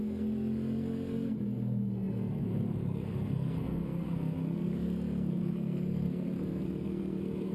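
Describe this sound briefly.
Super Street stock car's engine heard from inside the cockpit, running hard and loud.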